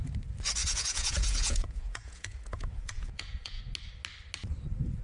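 A short scraping rustle through dry leaves with two heavy thuds, then a run of about eight sharp wooden clicks or knocks, roughly three a second, as wood is handled.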